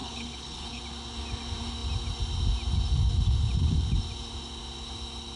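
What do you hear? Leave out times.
Goblin RC helicopter running on the ground with a steady high motor whine and a low rotor hum, described as really quiet.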